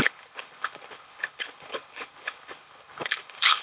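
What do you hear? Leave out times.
A person biting and chewing crunchy food in many crisp crunches.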